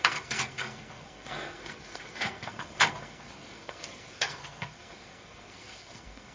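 Sheet-metal stovepipe sections clanking and scraping as they are fitted together: a string of separate sharp metallic knocks, the loudest about three seconds in.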